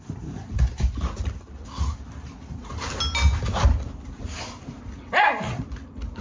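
Black Shiba Inu growling in uneven bursts, amid short clicks and scuffles, with one loud bark near five and a half seconds in.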